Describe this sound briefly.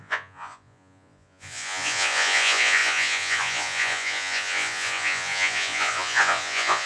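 Onion, ginger and garlic paste sizzling in hot oil in a kadai.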